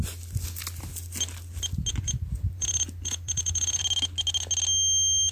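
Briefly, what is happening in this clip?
Handheld metal-detecting pinpointer probed through loose soil.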